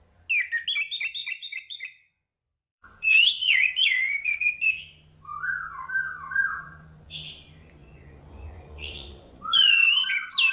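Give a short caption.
Orange-headed thrush (anis merah) singing.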